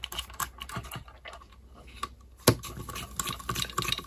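Small T8 Torx screwdriver turning screws into a router's plastic fan housing, lightly snugging them down: a scatter of light clicks and ticks from the bit, screws and handled parts, with one sharper click about two and a half seconds in.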